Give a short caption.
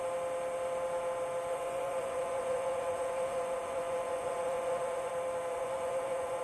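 Chimera 7 long-range FPV quadcopter's motors and propellers running at steady cruise throttle: a constant hum with a strong single pitch and fainter overtones above it, barely changing.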